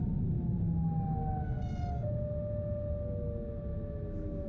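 Class 425 electric multiple unit's traction motors and inverters whining in several tones that slide downward, with one steady tone settling in about two seconds in, over the rumble of the wheels on the rails, heard from inside the coach. The falling whine is the electric brake slowing the train into a station.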